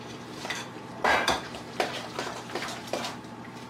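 Large metal spoon scraping and knocking against a glass mixing bowl while stirring a thick rice, cheese, sour-cream and egg filling. The strokes come irregularly, with one louder knock just over a second in.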